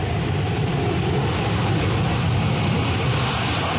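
Lockheed Martin F-35A Lightning II's single F135 turbofan at takeoff power: a loud, steady jet roar that grows slightly louder as the fighter accelerates down the runway toward liftoff.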